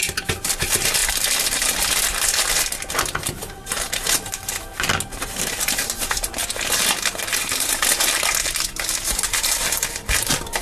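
Thin red wrapping paper crinkling and rustling as hands unfold and handle it, with a printed packet pulled out of it near the end.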